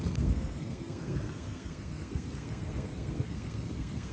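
Thunder rumbling during heavy rain, loudest about half a second in and then going on as a low, rolling rumble over the steady hiss of the rain.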